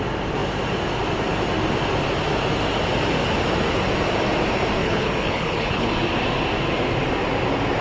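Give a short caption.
E5 series Shinkansen train running, a steady rushing noise that grows gradually louder.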